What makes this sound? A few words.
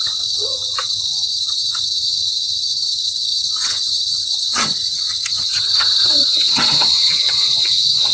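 cricket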